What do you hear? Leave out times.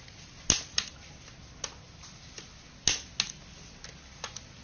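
Click-type torque wrench tightening cylinder head bolts to torque.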